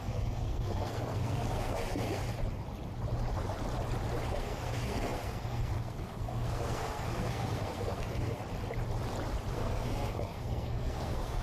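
Small waves washing in a tidal inlet, swelling and easing every two to three seconds, over a steady low rumble.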